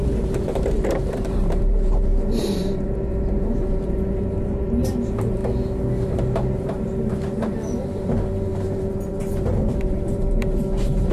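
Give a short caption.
Trolleybus interior: a steady electrical hum of several fixed tones over a low rumble, with scattered clicks and rattles.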